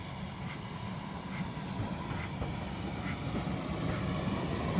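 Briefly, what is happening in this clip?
Heritage railway train running on the rails: a steady rumble with wheel noise, growing steadily louder.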